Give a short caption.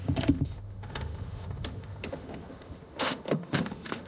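Clicks, knocks and rattles of a hand tool and metal parts being worked in a truck's engine bay while bolts are removed.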